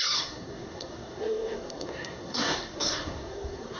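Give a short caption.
A dog biting a squeaky toy.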